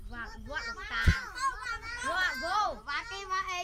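Young children's voices talking and calling out over one another in a kindergarten class, with a single low thump about a second in.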